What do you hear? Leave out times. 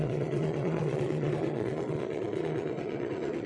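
Baromix Commodore 4/3 cement mixer running, its engine keeping a steady hum.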